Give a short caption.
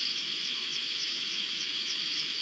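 Night chorus of frogs and insects: a dense, steady, high-pitched trilling.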